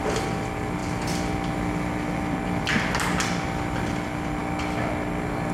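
Steady electrical hum of a microphone and PA system, with a few short knocks and rubs about two and a half seconds in as the podium microphone on its stand is handled and adjusted.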